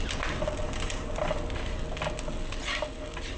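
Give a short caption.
A spatula stirring and scraping diced shiitake mushrooms and dried shrimp around a nonstick wok, with a light sizzle of frying under it. A series of short scrapes and taps.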